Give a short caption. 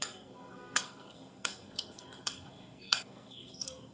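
Metal spoon clinking and scraping against a small ceramic bowl while scraping out raspberry jelly: about seven sharp clinks at irregular intervals, a couple ringing briefly.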